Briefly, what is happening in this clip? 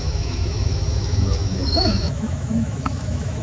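Insects droning steadily at a high pitch.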